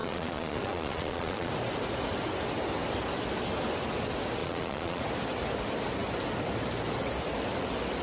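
Steady rushing of flowing river water, an even hiss with no change in level.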